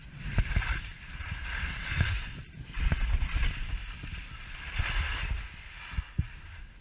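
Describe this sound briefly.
Head skis hissing and scraping through soft spring snow in a run of turns.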